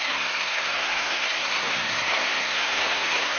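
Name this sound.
stream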